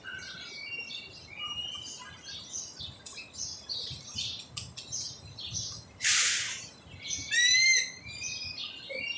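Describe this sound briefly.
Birds calling: a steady scatter of short, high chirps from small birds, broken by four louder, harsh calls that drop in pitch.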